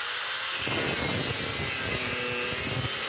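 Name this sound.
angle grinder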